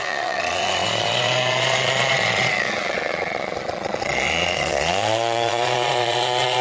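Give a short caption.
Two-stroke chainsaw revving up to full throttle and ripping a santol log lengthwise into planks.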